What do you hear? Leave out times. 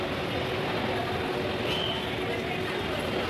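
Road traffic: a steady low rumble of passing vehicles with a few short horn toots.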